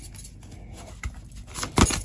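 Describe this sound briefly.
A tarot deck being shuffled by hand.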